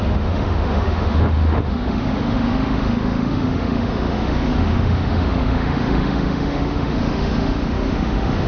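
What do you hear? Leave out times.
Motorcycle engine running steadily at cruising speed, with wind rushing over the microphone and tyre and traffic noise, inside a road tunnel.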